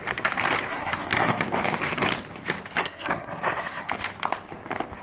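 A large sheet of paper rustling and crackling as it is handled and turned over, with many short irregular crinkles.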